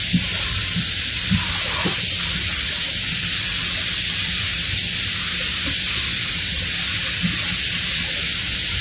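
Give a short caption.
Compressed-air paint spray gun spraying, a loud steady hiss of air and atomised paint.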